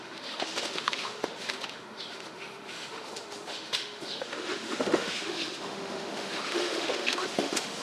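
Wet handling of mullet on an ice-strewn concrete floor as their bellies are slit open: scattered clicks, knocks and wet slaps over a steady hiss.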